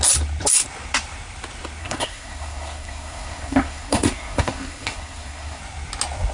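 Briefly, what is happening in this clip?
Socket ratchet clicking in short runs, and metal tools clinking on the 1964 Homelite XL-100 saw's flywheel and housing, in separate bursts with pauses between.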